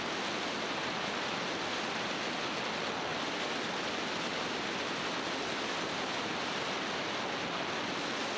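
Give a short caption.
Steady, even rushing noise with no separate events or tones.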